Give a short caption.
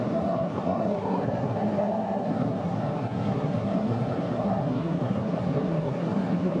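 Interior of a Sydney Trains M-set electric train: its traction motors whine in several tones that fall slowly in pitch as the train slows, over a steady rumble of wheels on the track.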